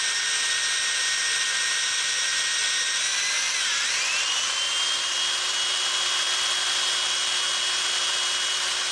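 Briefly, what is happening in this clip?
Cordless electric drill running steadily, spinning a brass .223 case chucked in it while an 11/64-inch bit is pressed into the flash hole to bore it out.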